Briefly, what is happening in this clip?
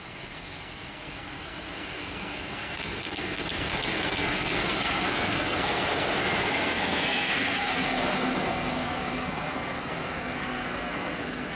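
A pair of coupled locomotives running light pass on the nearest track.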